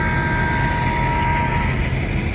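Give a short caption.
HO scale model freight train with locomotive sound.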